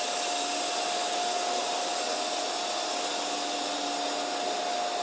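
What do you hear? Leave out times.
Electric trains standing at a platform with their cooling blowers running: a steady blowing noise with a steady whine over it.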